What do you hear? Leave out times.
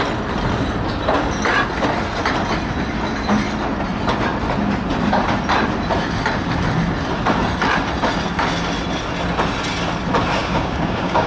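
The passenger coaches of Pakistan Railways' 33UP Pak Business Express rolling slowly past as it arrives, the wheels clattering over the rail joints in a steady run of clicks and knocks.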